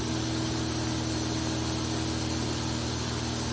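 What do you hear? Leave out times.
Zlín Z-42 light aircraft's inverted six-cylinder piston engine and propeller running steadily in flight, at an even pitch with no change in power.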